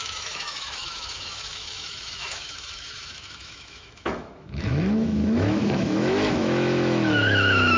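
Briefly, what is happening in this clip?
Angle grinder cutting through the steel shelf of a workbench in several passes with short pauses.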